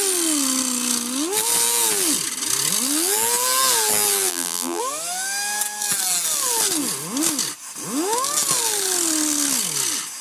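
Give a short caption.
Small hand grinder cutting a minivan's sheet-steel floor to lengthen a seat-bolt hole, its motor pitch rising and falling as it bites and eases off.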